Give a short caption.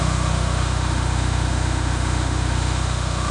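Titan Industrial 5500-watt diesel generator, a copy of the Yanmar L70 single-cylinder air-cooled diesel, running steadily under load while it charges a battery bank through an inverter charger.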